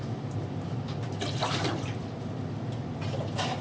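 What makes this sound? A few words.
water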